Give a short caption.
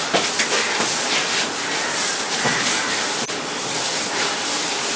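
A cloth rubbing across a whiteboard in repeated wiping strokes, erasing marker writing.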